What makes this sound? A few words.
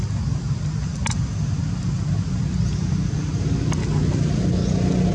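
motor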